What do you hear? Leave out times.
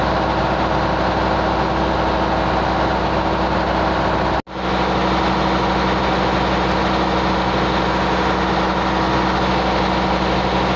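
A river-taxi boat's big inboard diesel engine runs steadily under way, giving a constant heavy drone mixed with the rush of the wake along the hull.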